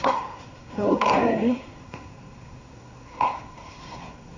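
Two short, sharp clicks as tarot cards are handled and set down on a table, one just after the start (the loudest sound) and another about three and a half seconds in, with faint handling ticks between.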